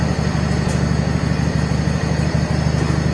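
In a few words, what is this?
tractor engine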